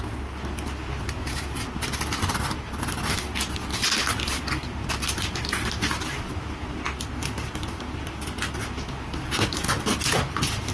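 A small blade slitting the packing tape and cardboard of a shipping box: irregular scraping, crackling and clicks, loudest about halfway through, with a quick run of sharp clicks near the end.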